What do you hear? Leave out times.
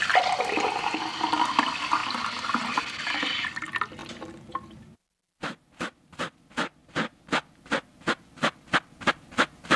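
A sharp click.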